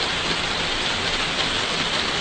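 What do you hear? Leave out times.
Steady rainfall: an even hiss of rain with fine patter of individual drops, unchanging throughout.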